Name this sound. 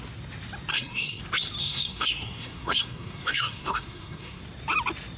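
monkey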